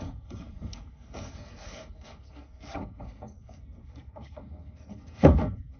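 A wooden board being shifted and bumped against wooden framing: scraping, rubbing and light knocks, then one loud thud about five seconds in.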